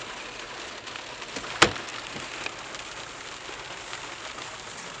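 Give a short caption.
Heavy rain falling on a car's roof and windows, heard from inside the cabin as a steady hiss.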